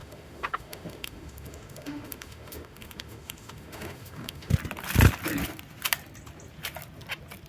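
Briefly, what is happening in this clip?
Zebra finches pecking and husking seed in a seed tray: irregular short clicks and rustles of beaks and seed.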